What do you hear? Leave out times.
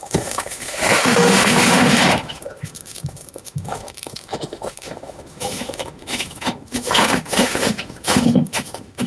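Burning charcoal tipped from a chimney starter into a kettle grill's charcoal basket.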